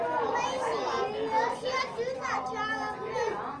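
Many children's voices talking and chattering over one another in a busy classroom, with no single clear voice on top.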